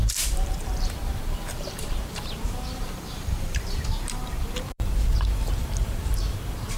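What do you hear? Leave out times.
Close-up eating sounds: a person chewing with wet mouth clicks and lip smacks, irregular throughout.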